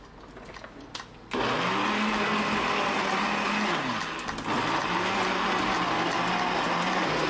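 Electric kitchen blender switched on about one and a half seconds in and running steadily, its motor pitch dipping briefly midway as it loads.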